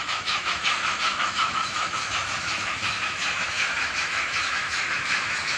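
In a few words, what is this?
model locomotive sound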